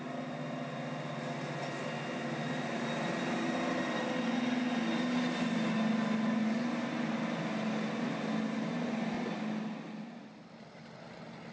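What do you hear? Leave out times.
A diesel locomotive working under power as it approaches, with a steady loud drone.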